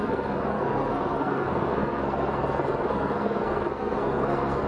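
Helicopter hovering, a steady rotor and engine noise.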